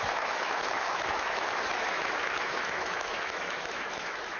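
Audience applauding: many hands clapping steadily, beginning to fade near the end.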